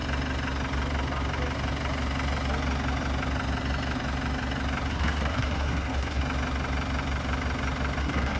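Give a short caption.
Modified off-road 4x4's engine idling steadily, with an even low pulse.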